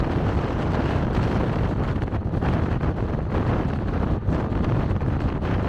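Steady road and wind noise of a car driving at highway speed, with wind buffeting the microphone.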